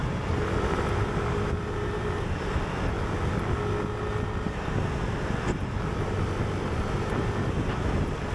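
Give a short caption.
Riding a Yamaha motor scooter: its engine runs steadily under heavy wind rumble on the microphone.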